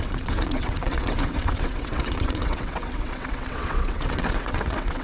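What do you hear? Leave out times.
Mountain bike ridden fast downhill over dirt and gravel: wind buffets the camera microphone in a constant low rumble, with the tyres on the loose surface and the bike rattling over bumps in many small clicks.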